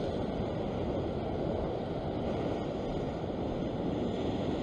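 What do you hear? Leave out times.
Ocean surf washing against a rock ledge, mixed with wind on the microphone: a steady rushing noise.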